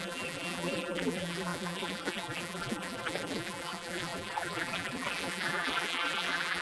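Outdoor pond ambience with scattered bird chirps and faint clicks. From about six seconds in there is a busier stretch of rustling and crackling.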